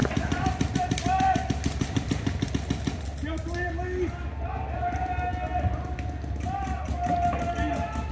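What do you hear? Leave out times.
Paintball markers firing in rapid streams of shots.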